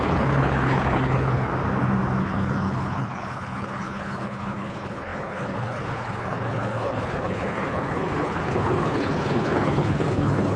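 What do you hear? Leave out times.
Motor vehicle engine running, its low hum rising and falling in pitch, over steady outdoor road noise.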